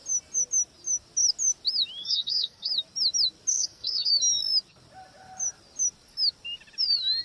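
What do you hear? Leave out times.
Red avadavat (strawberry finch) singing.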